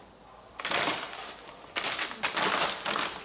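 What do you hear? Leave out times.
Stiff brown kraft paper crinkling and rustling in irregular bursts as kittens dash under and pounce on it, with a couple of dull thumps on a hardwood floor.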